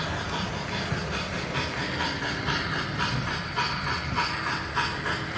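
American Flyer FlyerChief Polar Express S-gauge Berkshire steam locomotive running past, its onboard sound system giving a steady, rhythmic steam chuff with hiss, over the rumble of the train rolling on the track.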